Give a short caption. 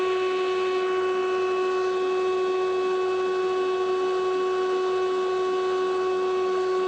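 Guilliet LKL thickness planer switched on.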